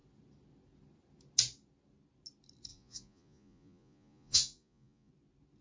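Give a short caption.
Bolt action tactical pen in anodized metal being worked by hand.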